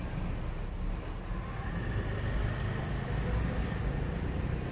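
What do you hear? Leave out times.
Road traffic going by.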